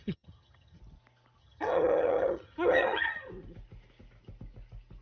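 A pet's vocal calls on a bed: two loud drawn-out cries, one about two seconds in and a shorter one just after, with a brief noise of movement at the start.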